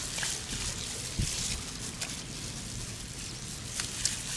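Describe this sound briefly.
Small loose pearls clicking and rattling against one another in a gloved palm as they are handled, with a light crinkle of the thin plastic glove; the clicks are quick and scattered.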